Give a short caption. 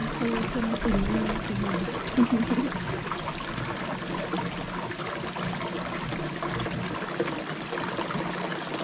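Stream water trickling and flowing steadily.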